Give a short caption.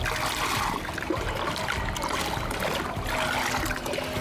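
Pond water splashing and pouring as a plastic bucket is dipped, swished and lifted in the shallows, with water running out of it in several surges.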